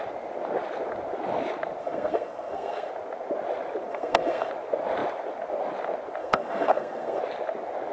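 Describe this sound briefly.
Fast, shallow mountain river rushing over stones close by: a steady water noise with many small splashes and clicks scattered through it.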